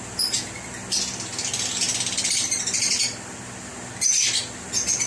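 Lovebirds chirping and chattering: a short high chirp, then a run of rapid twittering lasting about two seconds, then two more short bursts of chirps.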